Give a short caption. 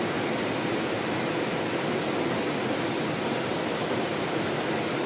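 Steady, unbroken rushing of flowing water, even and unchanging throughout.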